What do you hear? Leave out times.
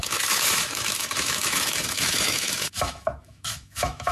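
Plastic film peeled off a meat tray and paper towels torn and crinkled, in two long stretches of rustling, with scattered taps and clicks. Between them, a run of knife thuds on a wooden cutting board.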